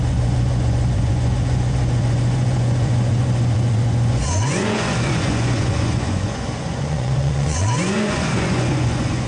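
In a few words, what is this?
car engine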